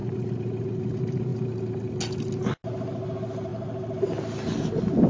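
Boat's small two-stroke outboard motor, a Yamaha 9.9 GMHS, running steadily with an even hum. The sound drops out for an instant about two and a half seconds in.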